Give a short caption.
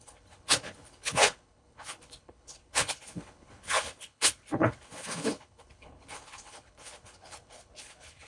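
Masking tape unrolled and pressed down around a wooden base in short, scattered pulls.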